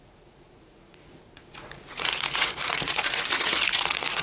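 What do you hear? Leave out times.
A small crinkly wrapper packet being unwrapped by hand.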